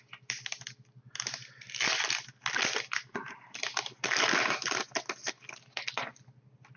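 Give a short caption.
Foil wrapper of a hockey card pack crinkling and rustling in irregular bursts as it is torn open by hand.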